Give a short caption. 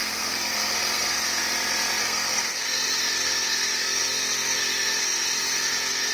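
Compressed air hissing out of a Craftsman 150 PSI six-gallon pancake air compressor's tank.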